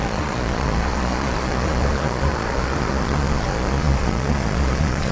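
Steady low outdoor rumble with a faint low hum underneath, unchanging throughout.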